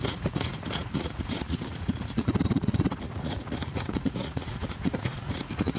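Wooden pestle pounding and grinding coarse salt, sugar and red chili on a porcelain plate: a quick, uneven run of gritty crunches and taps against the plate.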